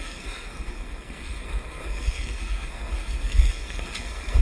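Wind rumbling on the microphone in irregular low thumps, the strongest in the second half, over a faint steady hiss of river water.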